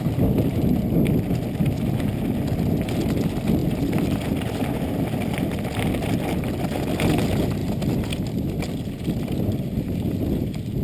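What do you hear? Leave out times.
Mountain bike riding over a rough dirt and sand trail: a steady low rumble of the tyres on the ground, broken by many small rattles and knocks from the bike over the bumps.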